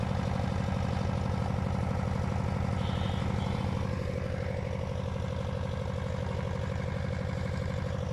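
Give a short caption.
Trailer-mounted diesel generator set running steadily, its diesel engine driving an alternator that lights a few test bulbs, with an even rapid engine pulse.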